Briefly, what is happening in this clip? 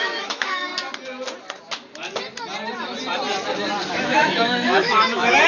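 A group of children talking and calling out over one another.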